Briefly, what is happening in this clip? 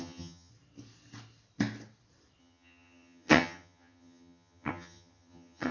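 Metal bench scraper pushed down through a ball of brioche dough, its blade knocking on the granite countertop.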